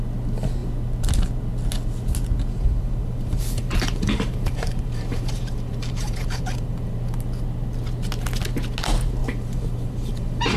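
Trading cards and pack wrappers being handled: soft rustling, tearing and faint clicks, with one sharp click about eight and a half seconds in, over a low steady hum.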